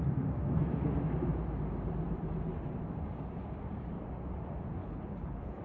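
Distant low rumble of the Twisted Colossus train, an RMC hybrid coaster, running on its steel track over the wooden structure, fading steadily as it moves away.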